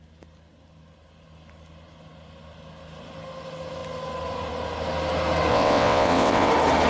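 Indian Railways WAP-7 electric locomotive hauling an LHB express at speed, growing from faint to loud as it approaches and passes, with a steady whine that drops a little in pitch as it comes by. The rush and rattle of the passing coaches follows near the end.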